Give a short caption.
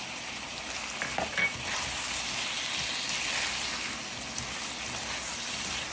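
Diced chicken, onion and bell peppers frying and sizzling steadily in a nonstick pan over high heat, stirred with a spatula.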